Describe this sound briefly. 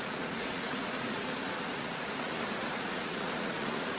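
Steady rushing jet-engine noise from taxiing airliners, with a faint low hum in it.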